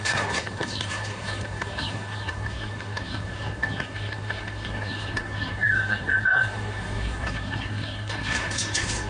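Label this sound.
parrot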